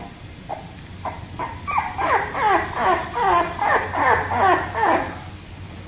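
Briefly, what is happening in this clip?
Bulldog puppy yapping at a littermate in play.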